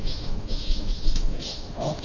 Buzludzha, Bulgaria, Drone - In front of Buzludzha - monologue
A security man is reasoning on Bulgarian about the building and the state of the society in Bulgarian. The swallows are singing, some cars in the background of austrian tourists... this is a recording with two microphones
Стара Загора, Бългaрия